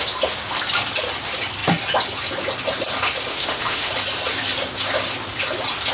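Close-miked wet eating sounds: swallows of water from a plastic bottle, then fingers squishing and mixing rice with sambal, with small mouth and lip clicks. A couple of sharper clicks come about halfway through.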